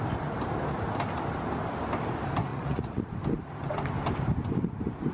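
Wind buffeting the microphone outdoors, a loud, irregular low rumble with no speech.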